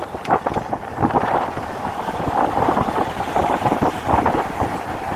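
Wind buffeting the microphone on an open, moving vehicle, a rough fluttering noise over a low rumble of the ride.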